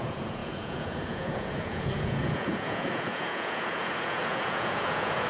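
Nippori-Toneri Liner 330-series rubber-tyred AGT train approaching on its elevated guideway: a steady running noise with a faint whine, growing louder over the second half, and a single sharp click about one and a half seconds in.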